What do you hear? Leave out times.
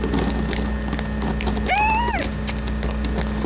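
A newborn kitten mews with short, high-pitched cries, a few at a time.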